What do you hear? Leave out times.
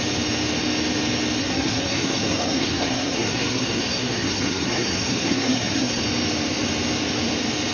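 Backhoe's diesel engine running steadily at a constant speed, a loud, even drone with a steady hum.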